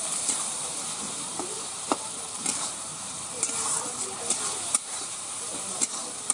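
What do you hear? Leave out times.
Masala paste frying and sizzling in oil in a metal kadai while a flat metal spatula stirs it, with irregular sharp clicks and scrapes of the spatula against the pan.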